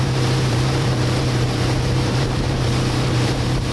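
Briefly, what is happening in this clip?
Outboard motor driving a speedboat at speed.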